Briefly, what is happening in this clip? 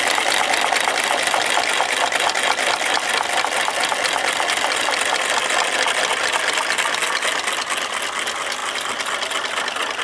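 Homemade drinks-can Stirling engines running on hot water, their wire cranks and plastic flywheels making a fast, steady mechanical rattle.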